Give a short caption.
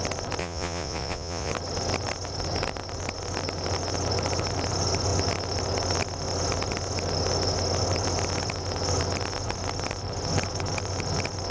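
Car driving on a snow-covered road, heard from inside the cabin: a steady low engine drone with a constant high hiss and a dense fine crackle from the tyres on packed snow.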